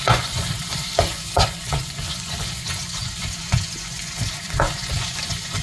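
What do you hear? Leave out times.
Wooden spatula stir-frying sliced carrots, cabbage and sardines in a nonstick frying pan: irregular knocks and scrapes of the spatula against the pan over the food sizzling.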